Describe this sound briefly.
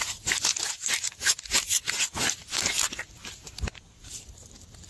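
Glossy blue glitter slime squeezed, stretched and folded by hand, giving fast runs of crackling clicks and pops.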